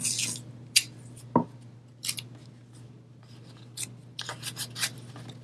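Scissors snipping yarn: a short rustle, then a few sharp, separate snips with a quicker run of them near the end.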